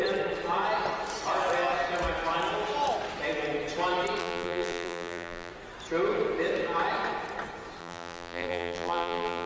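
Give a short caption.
Voices talking in a large hall, with a few sharp clicks of a table tennis ball being struck.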